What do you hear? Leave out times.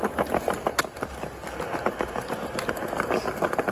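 Skateboard wheels rolling over a tiled plaza, rattling across the tile joints, with sharp clacks of the board popping and landing and scraping as the board slides along a round metal rail.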